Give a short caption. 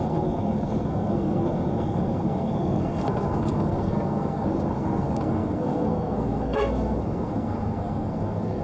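City bus running, heard from inside the passenger cabin: a steady engine and road noise, the engine note slowly shifting in pitch.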